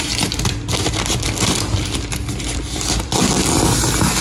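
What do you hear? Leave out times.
A plastic mailer bag is pulled and torn open by hand, crinkling and tearing, and the clear plastic wrap of the comforter inside rustles. The crackling is irregular, with frequent sharp louder crackles.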